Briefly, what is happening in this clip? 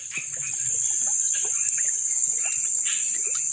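Night swamp chorus.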